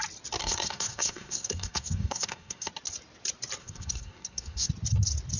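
A hooked kundzha (white-spotted char) splashing and thrashing as it is landed through the ice hole: a busy run of splashes, sharp taps and rustles, with low thumps that are loudest near the end.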